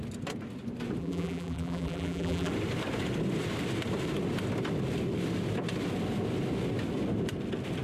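Heavy rain beating on a car, heard from inside the cabin: a steady, dense low rush with scattered sharp ticks of drops hitting the glass.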